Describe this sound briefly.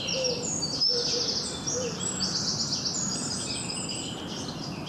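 Several woodland songbirds singing and chirping at once, high-pitched and overlapping.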